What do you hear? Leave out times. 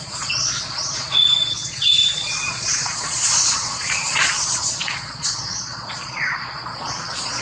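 Birds chirping: many short calls that slide down in pitch, some in quick runs of three or four, over a constant high-pitched buzz.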